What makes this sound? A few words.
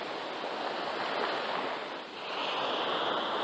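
ocean waves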